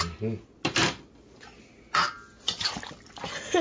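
Metal spoon stirring a pot of stewed pork, knocking against the pot: two sharp clinks about a second apart, the second briefly ringing, then lighter taps.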